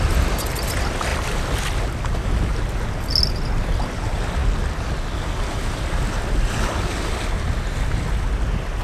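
Wind buffeting the microphone over the steady wash of choppy sea waves against a concrete sea wall.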